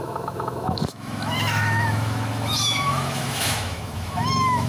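A young kitten mewing three times, short high-pitched cries that rise and fall; the uploader puts its crying down to the cold. A single sharp knock comes about a second in.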